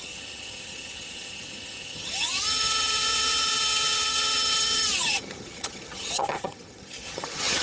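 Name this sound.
electric screwdriver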